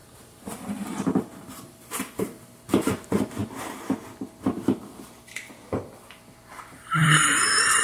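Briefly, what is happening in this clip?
Scattered clicks and knocks of plastic car-seat parts being handled while a screw is fitted.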